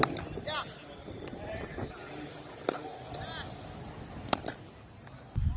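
A cricket bat striking a ball three times, sharp cracks about one and a half seconds apart, with voices in the background.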